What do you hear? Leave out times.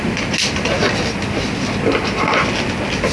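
Latex balloons and a plastic balloon-decorating strip being handled.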